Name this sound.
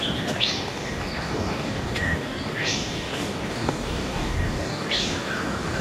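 bird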